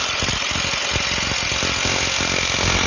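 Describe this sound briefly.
Bosch jigsaw running.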